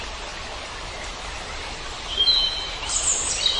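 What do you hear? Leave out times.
Birds chirping in several short bouts over a steady background hiss of outdoor ambience.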